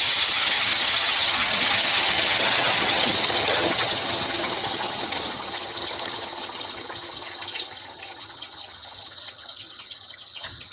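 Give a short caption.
Meatballs, potatoes and peppers sizzling in hot oil in a steel frying pan.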